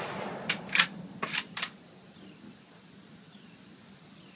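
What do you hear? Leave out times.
An M44 Mosin-Nagant carbine in 7.62×54R fires one loud shot.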